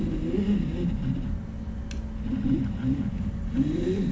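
3D printer's print head pushed back and forth by hand along the X axis with the power off. The tightened belt turns the X-axis stepper motor, which gives a whirring hum that rises and falls in pitch with each stroke. This louder motor noise is the sign of a properly tensioned belt.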